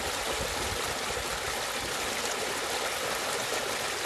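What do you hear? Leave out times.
Small muddy stream running steadily over dirt, an even trickling and splashing of flowing water.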